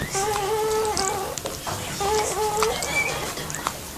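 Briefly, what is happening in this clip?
Newborn miniature pinscher puppy crying in a string of mewing squeals.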